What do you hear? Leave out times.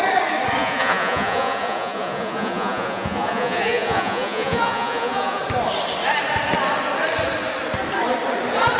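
A basketball bouncing and thudding on an indoor court, with repeated short impacts through a streetball game, amid players' voices and shouts in a large reverberant hall.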